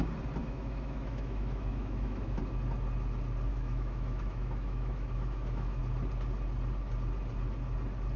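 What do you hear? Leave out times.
John Deere 4430's six-cylinder turbocharged diesel running steadily, heard from inside the tractor cab while driving.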